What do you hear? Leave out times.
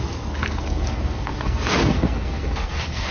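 Gloved hands rubbing a cloth over a woven wicker planter to shine it up: a low, scratchy rubbing made of many small crackles.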